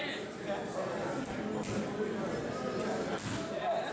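Boxing-gym sounds: a few sharp slaps and thuds of punches landing, over a steady murmur of background voices.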